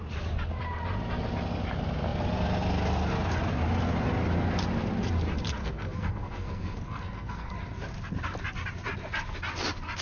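Hunting hounds panting and whining, over a steady low rumble, with scattered short clicks and rustles in the second half.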